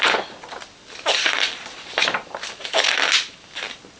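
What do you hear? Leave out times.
Paper instruction manual being leafed through and handled, its pages rustling and crinkling.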